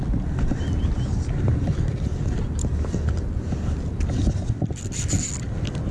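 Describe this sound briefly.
Wind buffeting the camera microphone in a steady low rumble.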